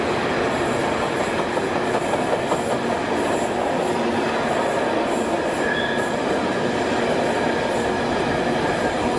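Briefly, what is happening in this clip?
A long engineering freight train of flat wagons loaded with concrete sleepers and track machines running past at speed, behind a Class 66 diesel locomotive: the steady, unbroken noise of wagon wheels on the rails.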